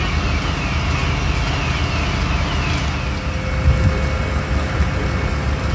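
Fire engines running at a building fire, a steady low rumble. A short falling chirp repeats about twice a second until about two and a half seconds in, and there is a thump about three and a half seconds in.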